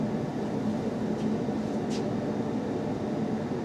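Steady room tone: a low hum with an even hiss, and one faint click about two seconds in.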